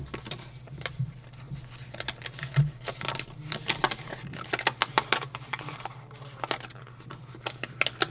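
Paper sticker sheet and cardstock being handled, crinkling and rustling in quick, irregular crackles and light clicks, with two denser flurries.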